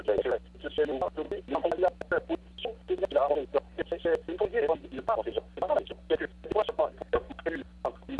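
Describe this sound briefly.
Only speech: a voice talking continuously over a telephone line, thin-sounding and cut off in the highs, with a steady low hum underneath.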